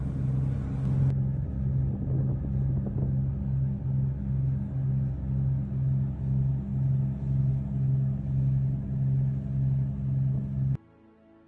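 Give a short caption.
A ferry's engine running steadily, with a deep, loud hum.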